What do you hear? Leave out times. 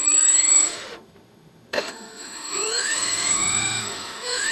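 Brushless electric motor spinning a folding propeller, run up and down from the radio's throttle to test throttle and the speed controller's brake.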